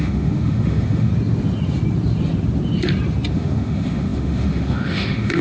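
Steady low outdoor background rumble with three short sharp knocks: one right at the start, one about two and a half seconds in and one near the end.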